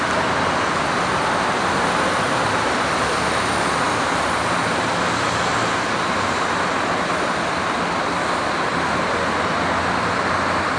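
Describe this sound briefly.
Caio Apache VIP II city bus on a Mercedes-Benz OF-1722M chassis, its diesel engine running steadily at idle.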